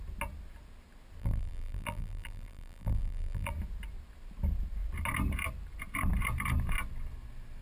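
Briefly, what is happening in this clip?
Air buffeting the microphone of a camera spinning on a ceiling fan.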